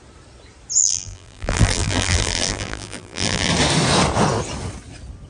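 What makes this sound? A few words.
hammock tent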